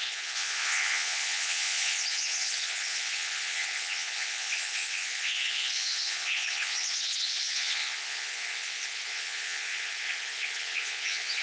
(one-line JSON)
{"title": "Tanushimarumachi Yahata, Kurume, Fukuoka, Japan - Reed Warblers on the Flood Plains of Chikugo Gawa", "date": "2020-05-20 13:14:00", "description": "Migratory Reed Warblers from South East Asia or Northern India.", "latitude": "33.36", "longitude": "130.66", "altitude": "9", "timezone": "Asia/Tokyo"}